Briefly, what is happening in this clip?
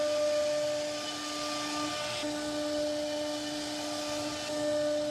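CNC router spindle running with a steady high-pitched whine while its bit cuts into a wooden panel, with a hiss from the cutting.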